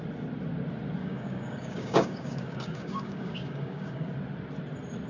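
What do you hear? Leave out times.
Folded, hinged sleeping-platform boards knocking and bumping against an SUV's cargo area as they are loaded in through the rear hatch.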